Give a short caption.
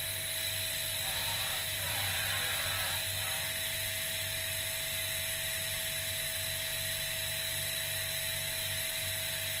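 Mazak Variaxis i700 five-axis machining centre running, its axis drives moving the spindle head down over the workpiece and back up with a steady whine and low hum.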